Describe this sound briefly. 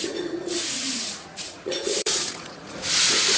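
A long grass broom sweeping eggshells and scraps across a hard floor in a few long, swishing strokes.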